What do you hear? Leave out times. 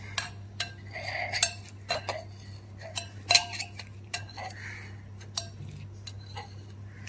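Metal spoon stirring liquid jelly in a glass bowl, clinking irregularly against the bowl's sides and bottom.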